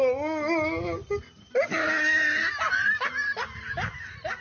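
A person laughing: a long wavering laugh at first, then a string of short laughs in the second half.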